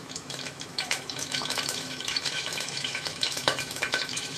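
Green chillies, fennel seeds, cinnamon and cloves frying in hot sesame oil in a pressure cooker: a steady sizzle with many small crackles and pops.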